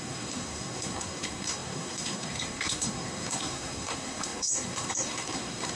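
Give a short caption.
Precision screwdriver driving small screws into the metal side caddy of a 2.5-inch SSD: scattered light clicks and ticks.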